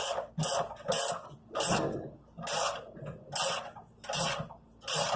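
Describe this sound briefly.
Ratcheting wrench loosening a nut on a battery-tray hold-down, the ratchet rasping on each back-swing.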